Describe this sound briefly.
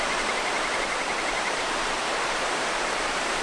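Shallow, rocky mountain river rushing over riffles below a footbridge: a steady, even rush of water.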